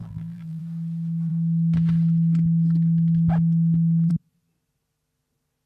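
A steady low hum from the church sound system, set off by a few handling clicks on the handheld microphone. The hum swells over a couple of seconds, holds, and then cuts off suddenly, as the microphone channel goes dead.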